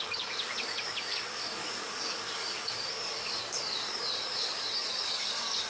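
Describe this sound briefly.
Steady high-pitched insect trill, pulsing evenly throughout, with runs of short ticks over it at times.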